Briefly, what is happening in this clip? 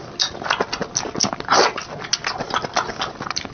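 Close-miked wet chewing and mouth sounds of someone eating squid coated in chili oil: irregular smacks and crackles.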